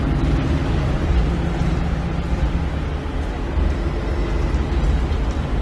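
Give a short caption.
Volvo B8RLE bus's rear-mounted 7.7-litre six-cylinder diesel engine running under way, with road and body noise, heard from the rear seats inside the cabin.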